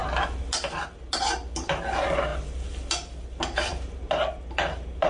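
A spoon stirring moist couscous in a saucepan, scraping against the pan in quick, irregular strokes as the grains and water are mixed on the lit burner.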